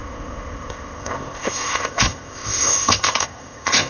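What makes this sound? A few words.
handling noise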